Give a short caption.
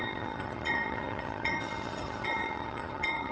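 Horn of a Norfolk Southern freight's lead GE C44-9W diesel locomotive sounding for a grade crossing.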